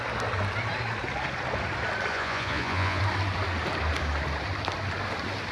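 Steady rush of flowing water in a lazy river swirling around an inflatable tube, heard through a phone in a waterproof bag, with an uneven low rumble underneath.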